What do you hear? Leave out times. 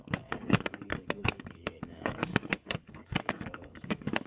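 Handling noise.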